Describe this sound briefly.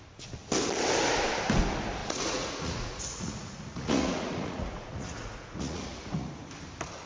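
Squash rally: the ball is struck by rackets and hits the court walls, sharp knocks at irregular intervals.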